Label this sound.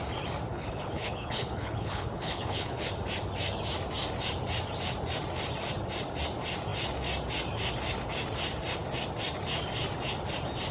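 woodpecker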